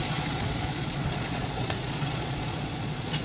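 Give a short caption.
Hot chicken broth poured onto small macaroni browned in ghee in a hot pot, sizzling and hissing steadily as it boils up over the pasta, with a few light clicks of a spoon.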